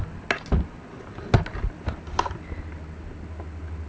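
Handling knocks and bumps as a webcam is carried across a kitchen and set down facing an oven. A few sharp knocks come in the first two and a half seconds, over a low steady hum.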